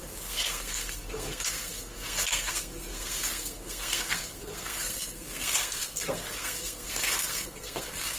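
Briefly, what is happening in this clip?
Hands kneading raw ground beef mixed with egg, onion and breadcrumbs in a glass bowl: faint, irregular wet squelching.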